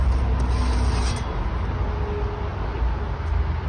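A loud, steady low rumble.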